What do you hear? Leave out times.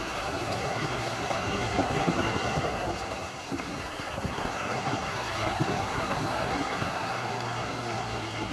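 Farm tractor engine running hard under load as the tractor tries to climb out of a flooded rice paddy where it is stuck.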